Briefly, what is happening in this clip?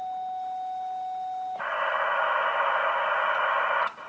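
Static hiss of an HF amateur transceiver's receiver heard through its speaker.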